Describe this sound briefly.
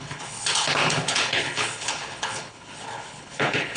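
Metal chassis of a vintage Heathkit IM-13 vacuum-tube voltmeter being slid out of its metal cabinet and handled.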